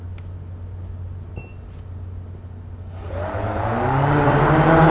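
Quadcopter's electric motors and propellers spinning up for takeoff about three seconds in: a whine that rises in pitch and grows louder, with a steady high tone above it. Before that, only a low steady hum and a couple of faint ticks.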